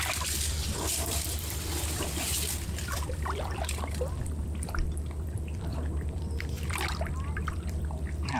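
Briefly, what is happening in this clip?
Water splashing and trickling in shallow floodwater, in irregular bursts with heavier splashing at times, over a steady low hum.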